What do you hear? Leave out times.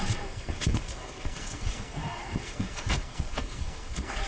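Exhaust heat wrap being wound by hand around a 3-inch exhaust pipe: irregular rustling of the wrap and gloved hands, with scattered soft knocks and clicks as the roll is passed around the pipe.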